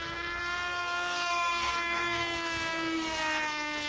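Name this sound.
RC plane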